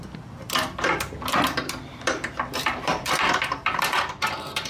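Irregular metallic clicks, taps and clinks of a hand tool working on a fastener among the metal parts of a go-kart engine's fuel and throttle area.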